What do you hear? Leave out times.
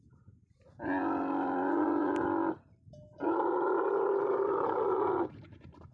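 Dromedary camels vocalizing during mating.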